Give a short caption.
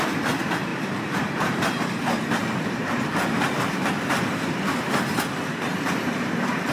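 Freight train of loaded ballast hopper wagons rolling past, with a steady rumble and a dense clatter of wheels over rail joints.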